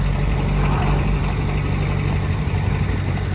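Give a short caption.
Komatsu D20P bulldozer's diesel engine running steadily.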